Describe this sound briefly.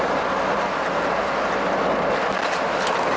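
Cab interior noise of a Scania R450 truck cruising on the motorway.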